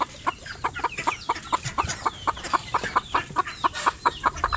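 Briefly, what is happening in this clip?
A flock of silkie chickens clucking and chirping.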